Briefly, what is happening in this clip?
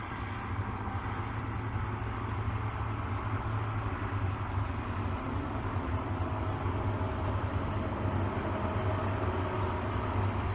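Steady low rumble of distant vehicle traffic.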